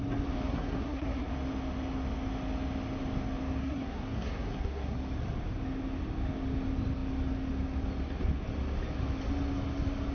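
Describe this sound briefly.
Komatsu PC130 hydraulic excavator's diesel engine running steadily under load as it digs soil and loads it into a dump truck, with a few short, sharp knocks scattered through it.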